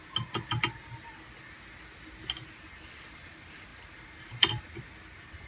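Light metallic clicks from the connecting rod of a Vertemati 570 engine being handled and rocked on its crank to check the bottom end, which the owner suspects has a bad rod bearing. There is a quick run of about five clicks half a second in, a single one midway, and a sharper knock near the end.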